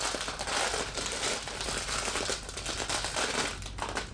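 Thin clear plastic wrapper crinkling as it is opened and pulled off a small stress ball, a dense crackle that eases off near the end.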